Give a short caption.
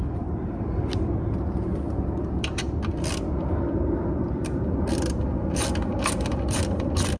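Hand socket ratchet clicking in quick runs as bolts are wound in, fastening an aftermarket intercooler into a car's front end.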